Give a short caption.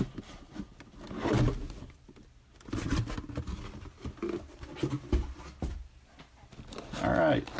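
Cardboard trading-card boxes being handled and set down on a table: scattered knocks, scrapes and rustles of cardboard.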